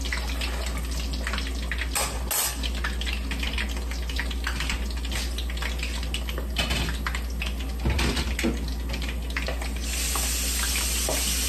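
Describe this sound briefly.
Milkfish sizzling and crackling in hot oil in a wok, with a few sharp knocks of a metal spatula against the pan.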